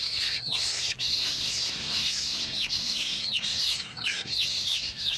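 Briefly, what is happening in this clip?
Mongoose lure call (pikat garangan) played loud.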